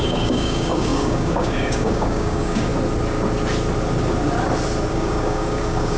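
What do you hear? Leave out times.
Railway noise heard from the cab of a train standing at a station.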